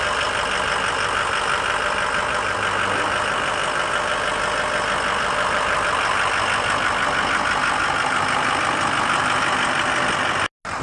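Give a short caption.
Ford 6.0L Power Stroke V8 turbo diesel idling steadily.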